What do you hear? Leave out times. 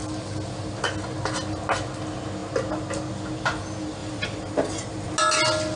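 Sliced garlic and shallots scraped off a wooden cutting board with a knife into hot oil in a wok.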